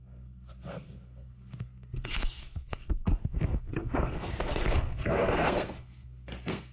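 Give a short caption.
Hollow plastic stool legs being knocked, pressed and twisted into the sockets of a plastic seat: a series of knocks and clicks.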